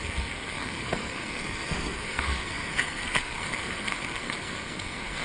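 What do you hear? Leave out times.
Steady rush of a shallow river riffle flowing around a kayak.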